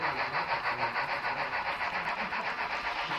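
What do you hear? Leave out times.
HO-scale model train running along the track: a steady, rapid rhythmic clatter of wheels and drive.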